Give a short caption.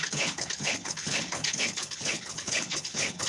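Old stationary Ruston diesel engine running steadily, its rocker arms and push rods clattering in a fast, regular rhythm over the engine's beat.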